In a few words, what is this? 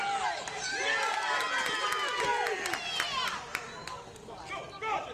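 softball bat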